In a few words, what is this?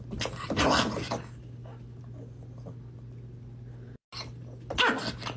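dog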